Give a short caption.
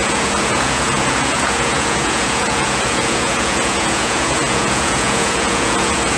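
Steady whirring hum and hiss of a running fan in a small room, with a couple of brief small knocks.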